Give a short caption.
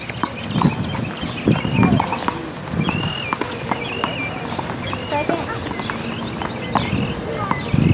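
Tennis ball being struck by rackets and bouncing on a hard court during a rally.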